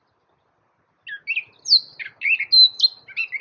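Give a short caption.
Gray catbird singing: quick runs of varied short notes, no two alike.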